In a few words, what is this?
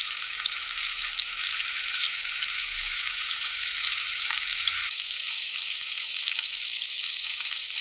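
frying meat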